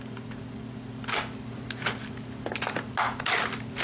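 Stiff plastic blister packaging crackling and snapping in short irregular bursts as a knife is pried out of it, starting after about a second and a half of quiet.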